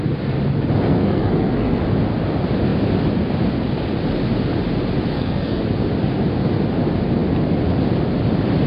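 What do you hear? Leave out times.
Ocean surf breaking on a sandy shore, mixed with wind blowing across the microphone: a steady, dense rush of noise.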